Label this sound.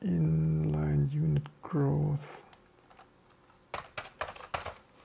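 keyboard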